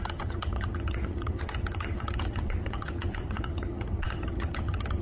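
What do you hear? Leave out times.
Fast, continuous typing on a Noir OLV75 mechanical keyboard with stock pre-lubed JWK Ultimate Black linear switches, PBT double-shot keycaps and Krytox 205G0-lubed plate-mount stabilisers.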